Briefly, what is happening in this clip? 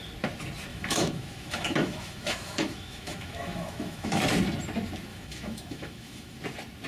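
An old wooden plank shed door and its wooden latch being worked open.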